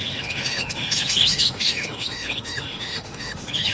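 Budgerigars chirping: a rapid run of short, high, repeated chirps, busiest around the middle.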